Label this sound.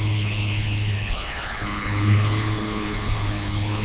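hair clippers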